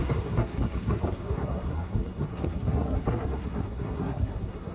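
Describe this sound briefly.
Wind buffeting the microphone over the rush of water along a wooden fishing boat under way at sea, with the boat's motor running underneath.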